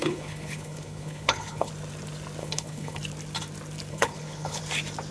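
Creamy fish stew simmering at a low boil, with scattered small clicks and soft splashes as pieces of fried tilapia are laid into the pot by hand. A steady low hum runs underneath.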